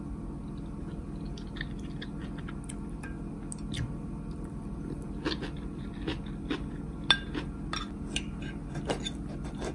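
Close-miked chewing of a mouthful of cabbage gimbap, the shredded raw cabbage crunching in short sharp crackles. Scattered clicks through the second half, the loudest about six and a half seconds in, with a knife and fork working against a ceramic plate near the end.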